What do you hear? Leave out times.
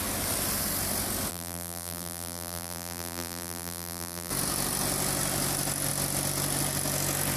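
A tractor's diesel engine running steadily under load, driving a multicrop thresher through its power take-off while crop is fed in: a continuous low drone mixed with the thresher's rushing noise as chaff is blown out.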